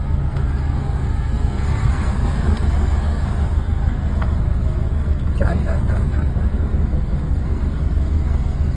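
Car engine idling with a steady low hum, heard inside the cabin as the car creeps slowly in reverse.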